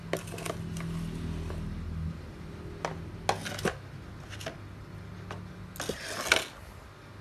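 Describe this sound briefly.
Small plastic scoop digging into and scraping damp potting mix in a plastic tub and tipping it into a small plastic pot: scattered light scrapes, rustles and clicks, with a few louder scrapes.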